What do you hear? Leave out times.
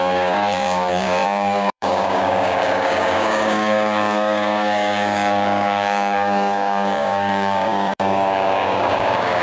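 Racing motorcycle engines at high revs, pitch rising and falling as the bikes accelerate, shift and brake through the corners.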